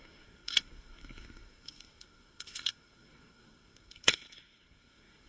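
Shotgun shots: one loud shot about four seconds in, with fainter sharp reports about half a second in and a quick cluster around two and a half seconds in.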